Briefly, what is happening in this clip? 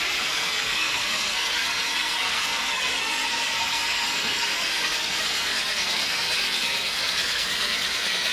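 Sawmill band saw running steadily as its blade saws through teak logs, giving a continuous loud hiss.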